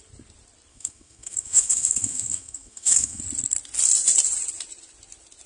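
Dry grass and leaves of the nest crackling and rustling in three bursts, with a single sharp click about half a second in.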